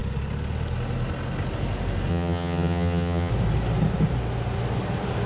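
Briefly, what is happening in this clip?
Thaco Forland FC950 4WD truck's diesel engine working hard under load as the truck climbs a steep, loose dirt slope, tyres churning in the clay.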